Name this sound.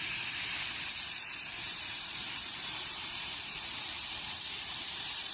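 steam locomotive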